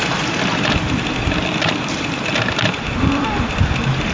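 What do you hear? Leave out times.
Steady outdoor noise of wind and water at the shore.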